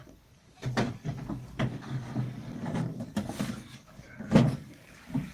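Irregular wooden knocks and scrapes as the heavy hood of a longcase clock is handled and slid back onto its case, with the loudest knock about four seconds in.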